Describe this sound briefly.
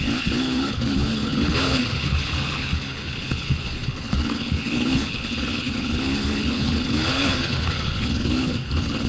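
2014 KTM XC-W 250 two-stroke dirt bike engine, heard close from on board, revving up and falling back again and again as it is ridden along a rough trail, with knocks and rattles from the bike over the bumps.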